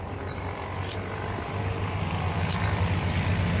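A handheld lighter clicked twice, about a second and a half apart, over quiet steady background noise, with a low rumble building toward the end.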